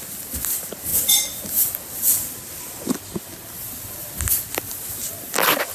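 Soft, irregular footsteps and phone-handling rustle going down carpeted stairs, with one loud thump about five and a half seconds in.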